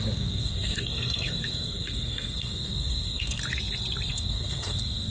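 Whey dripping through a mesh strainer of fresh chhena into a glass jar below, in quick faint drops, while a steel spoon presses the curd against the mesh, with a few light clicks of the spoon, the sharpest about four and a half seconds in. A steady faint high whine runs underneath.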